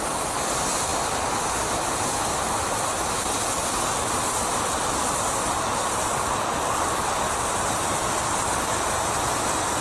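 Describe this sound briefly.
Ikaros red hand flare burning on the ground with a steady, even hiss.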